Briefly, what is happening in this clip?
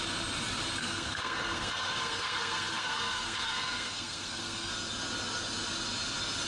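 Steady, loud machinery roar of a steel fabrication shop.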